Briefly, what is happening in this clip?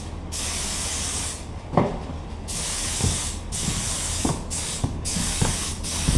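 Air spray gun spraying rubber-based contact adhesive.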